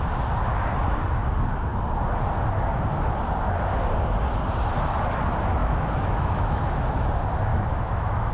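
Steady road noise of a moving car: a constant low rumble with a hiss, with no change in level.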